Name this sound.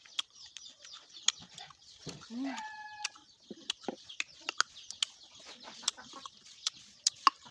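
chicken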